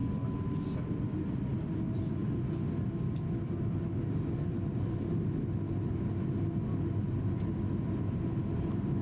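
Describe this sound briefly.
Airbus A350-900 cabin noise while taxiing: the Rolls-Royce Trent XWB engines at idle give a steady low rumble with a faint steady whine.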